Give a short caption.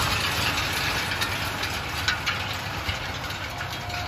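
John Deere 9RX 640 articulated track tractor's 640-horsepower diesel engine working under tillage load, pulling a vertical tillage tool and rolling harrow past.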